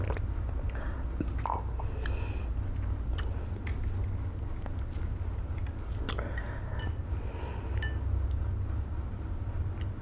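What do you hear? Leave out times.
Close-miked eating sounds.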